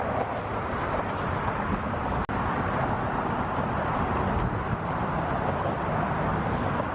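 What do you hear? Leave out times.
Steady noise of road traffic passing on the Golden Gate Bridge roadway.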